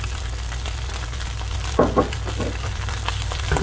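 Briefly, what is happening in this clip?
Seitan cutlet frying slowly in oil on low heat in a nonstick pan: a soft, steady sizzle with fine crackles.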